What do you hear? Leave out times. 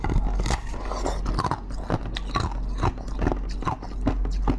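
Biting and chewing a block of frozen green ice set with basil seeds, with dense sharp cracks and crunches all the way through.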